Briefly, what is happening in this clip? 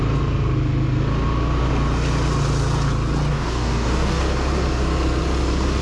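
ATV engine running steadily as the machine rides along, its pitch shifting a little with the throttle.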